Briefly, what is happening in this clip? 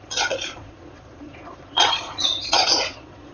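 Kitchen utensils clinking against dishes: about five short, light clinks and scrapes.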